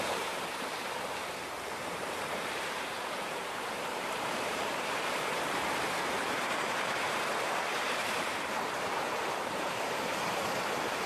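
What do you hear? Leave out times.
Ocean surf.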